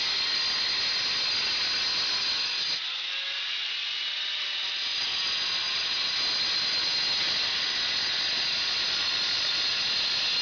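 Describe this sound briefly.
Handheld angle grinder cutting through a tile, a steady high-pitched whine over grinding noise.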